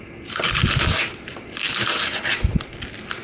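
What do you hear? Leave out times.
Kitchen knife slicing a green onion on a plastic cutting board.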